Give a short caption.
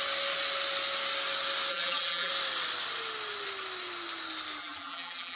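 Hitachi G10SH5 100 V, 720 W angle grinder running free with no load at a steady whine.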